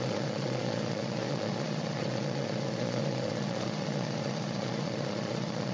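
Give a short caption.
Classic Mini race car's KAD twin-cam four-cylinder engine with twin sidedraft carburettors, running loudly through its intakes and exhaust, held at a steady speed.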